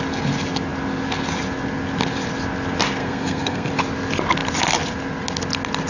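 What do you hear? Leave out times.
Foil booster-pack wrapper being torn open and crinkled by hand, in bursts of crackling.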